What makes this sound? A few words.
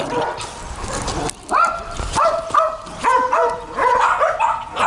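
puppy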